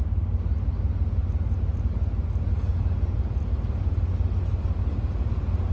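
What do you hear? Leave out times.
Diesel shunting locomotive running with a steady low rumble.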